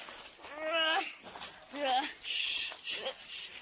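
A young person's voice crying out in distress: short, high-pitched rising wails about a second apart, with a brief hissing breath a little past the middle.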